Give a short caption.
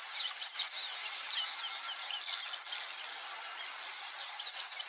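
Wild birds calling.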